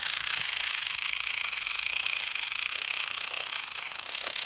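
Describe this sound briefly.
Plastic toy trucks rolling and scraping over dirt and stones.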